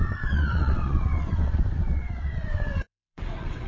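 Several police sirens wailing together, their pitches sliding up and down and overlapping, over a loud low rumble. The sound cuts off abruptly about three seconds in, and after a short gap a steadier hum follows.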